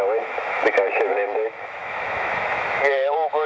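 Single-sideband voice on the 2 m band coming through a Yaesu transceiver's speaker, thin and cut off in the treble, with receiver hiss in a gap of about a second between phrases.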